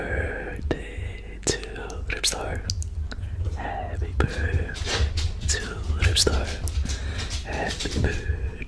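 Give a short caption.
A man whispering close to the microphone, in breathy unvoiced speech broken by short mouth clicks.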